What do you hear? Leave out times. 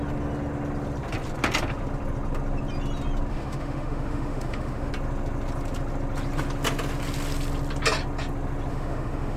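Fishing boat's engine and hydraulic line hauler running with a steady low hum while halibut longline gear is hauled aboard, with scattered sharp clicks and knocks of gear.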